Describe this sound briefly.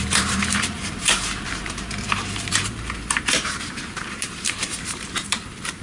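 Thin paper being folded and creased by hand: irregular rustling and crinkling with short sharp clicks as the folds are pressed flat.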